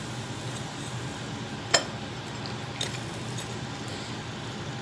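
Two light clinks of kitchenware, a sharp one about two seconds in and a fainter one about a second later, over a steady low hum.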